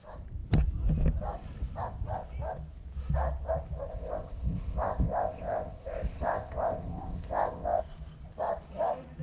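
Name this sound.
animal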